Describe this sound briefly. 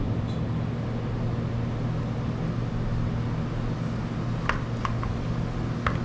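Steady machine hum.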